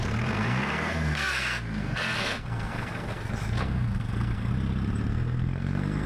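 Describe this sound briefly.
Land Rover Defender 90's 200Tdi four-cylinder turbodiesel engine pulling away, its note rising, dropping and rising again as it revs through the gears.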